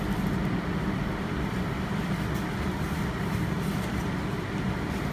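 Steady low-pitched background hum, with no distinct separate sounds.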